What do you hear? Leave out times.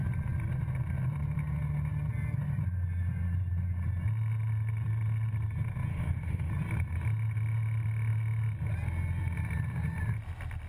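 Harley-Davidson Road Glide Custom's V-twin engine running under way with wind rush on the handlebar-mounted microphone.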